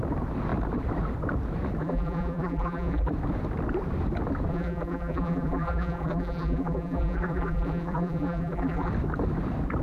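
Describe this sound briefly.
Small splashes and water lapping along the hull of a pedal-driven sit-on-top fishing kayak under way on calm sea, a steady run of light irregular ticks.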